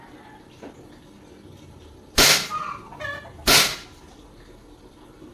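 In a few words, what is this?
airsoft pistol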